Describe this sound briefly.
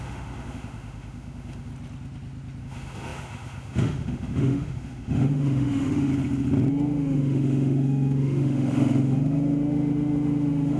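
Kawasaki Brute Force 750's V-twin engine through a Muzzy aftermarket exhaust, revving as the ATV drives through mud.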